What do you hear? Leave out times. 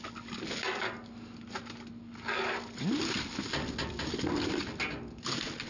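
Trash being rummaged through in a steel dumpster: plastic bags and wrappers crinkling, paper and cardboard shuffling, with irregular clinks and knocks.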